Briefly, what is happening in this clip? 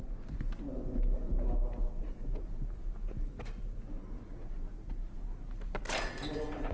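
Voices talking in a large indoor training hall.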